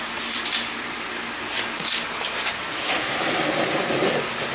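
Plastic snake-rack tubs being handled: a few scattered clicks and knocks, then a longer scrape of a tub sliding along its shelf from about three seconds in, and a louder rustle near the end. A faint steady hum sits underneath.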